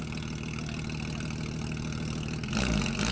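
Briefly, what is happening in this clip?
Porsche 992 GT3 RS's 4.0-litre flat-six through a straight-piped Soul exhaust.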